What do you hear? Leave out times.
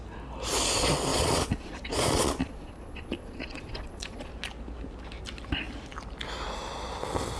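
A person eating instant ramyun noodles close to the microphone.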